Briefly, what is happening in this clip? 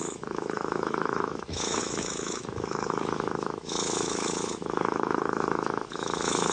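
Kitten purring steadily while it suckles from a milk bottle.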